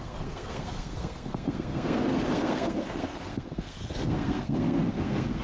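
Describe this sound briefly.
Wind buffeting an action camera's microphone while riding a snowboard downhill, with the scrape and chatter of the board over the snow.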